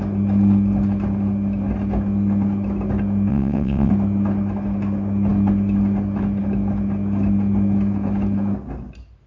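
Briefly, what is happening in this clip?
Midea front-loading washing machine's drum turning during the wash cycle.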